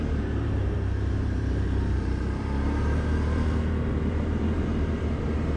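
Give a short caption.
ATV engine running steadily at low road speed, heard from the rider's seat, its pitch easing off and picking up again a few times with the throttle.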